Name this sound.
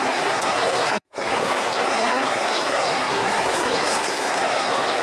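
river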